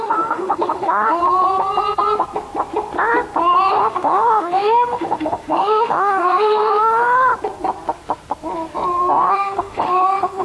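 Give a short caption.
Chickens clucking in a busy run of short calls, one after another, some of them rising in pitch.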